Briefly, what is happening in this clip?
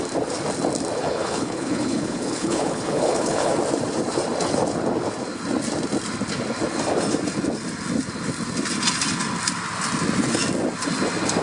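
A New Holland 8360 tractor's diesel engine runs steadily under load while its side-arm flail hedge cutter chops through hedge branches.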